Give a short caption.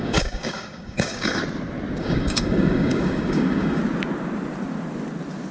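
Shotguns firing at ducks.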